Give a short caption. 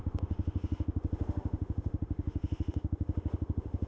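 Honda Grom (MSX125) air-cooled 125cc single-cylinder four-stroke engine being ridden over a rough dirt track. It revs up and drops back again and again as the throttle is worked, with occasional knocks and clatter from the bike over the bumps.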